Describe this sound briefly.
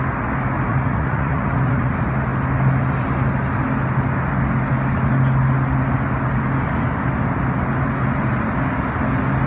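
Motor yacht's engines droning steadily as it cruises past at speed, a low even hum over a constant rushing noise.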